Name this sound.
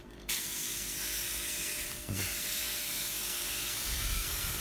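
oxygen hose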